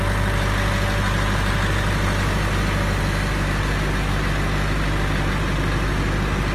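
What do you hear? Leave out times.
Diesel engine of a 10 kW silent diesel generator set running steadily, heard with the enclosure doors open.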